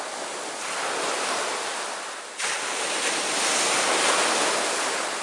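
Sea waves washing, a hiss that swells and ebbs in slow surges, with an abrupt break and jump about two and a half seconds in.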